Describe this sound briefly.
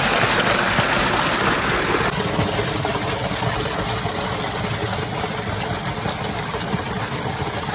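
Water from a tubewell outlet pipe gushing into a concrete tank: a loud, steady rush of splashing water.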